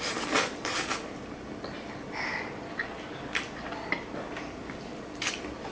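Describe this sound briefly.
Spaghetti being slurped and chewed close to the microphone: short hissing sucks and sharp wet mouth clicks.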